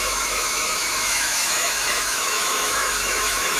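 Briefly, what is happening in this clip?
Handheld hair dryer running steadily, blowing on a bathed kitten's fur to dry it: an even rush of air with a faint steady whine in it.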